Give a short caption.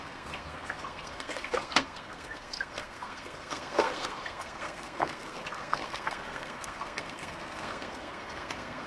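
Wet squelching and slapping of hands rubbing a thick marinade into a raw goat carcass in a wooden bowl.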